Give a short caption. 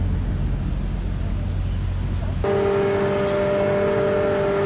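Steady machine hum of several fixed tones from electric motors and compressors running in an industrial plant room.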